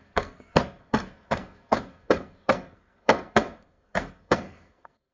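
Hammer tapping repeatedly on the broken bottom section of a wooden garage door to drive it further into the joint. There are about a dozen sharp, evenly spaced blows, roughly three a second, stopping a little before the end, followed by a brief clatter.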